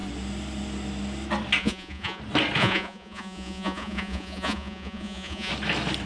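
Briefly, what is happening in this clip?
Doosan DX140W wheeled excavator's diesel engine and hydraulics running steadily as its railway attachment works at a sleeper.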